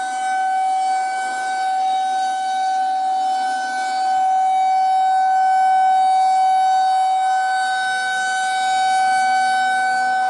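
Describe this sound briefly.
Federal Signal 2001-130 electromechanical rotating siren sounding its steady one-minute alert tone as the horn turns.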